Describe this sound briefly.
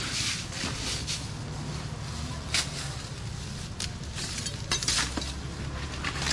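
Busy open-air market background: a steady low rumble with scattered rustles and clattering knocks from goods and bags being handled.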